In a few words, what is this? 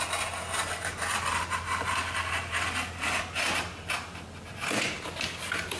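box cutter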